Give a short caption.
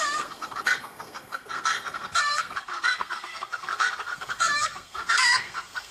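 A flock of hens clucking busily, with several louder squawks through it.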